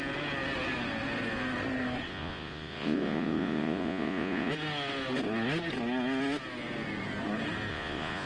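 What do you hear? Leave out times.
A 150 cc two-stroke motocross bike engine (KTM 150 SX) under hard riding, its pitch climbing and falling over and over as it accelerates, shifts and rolls off.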